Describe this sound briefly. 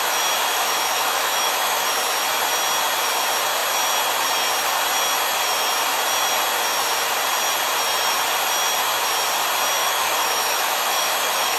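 Kwik-Way portable valve seat cutter running steadily, cutting the pocket for a new exhaust valve seat in a Model A Ford engine block. It makes an even, high motor whine over a rushing hiss that does not change.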